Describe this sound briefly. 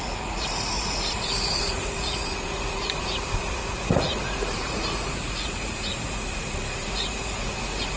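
Insects calling steadily in summer fields: a thin unbroken high tone.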